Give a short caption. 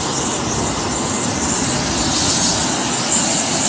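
Steady engine and vehicle noise with faint high-pitched whines.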